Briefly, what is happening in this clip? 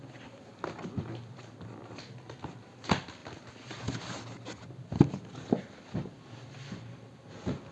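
Cardboard box of a computer monitor being opened by hand: light rustling and scraping of the cardboard flaps, with several short knocks and taps as the lid is pulled open.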